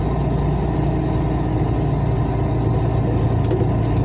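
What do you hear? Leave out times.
Truck's diesel engine running steadily with a loud, unmuffled exhaust drone: the flexible exhaust section (serpentina) has burst, so the exhaust runs effectively straight-piped.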